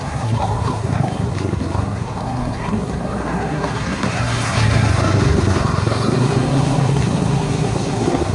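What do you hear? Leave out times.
Bicycle rattling and clicking over a rough dirt and gravel track.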